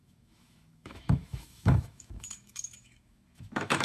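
Handling noise from empty .38 Special brass cases clinking and a steel revolver being set on a tabletop. There are two sharp knocks about a second in, then a few light clicks, and a jingling rattle of loose brass near the end.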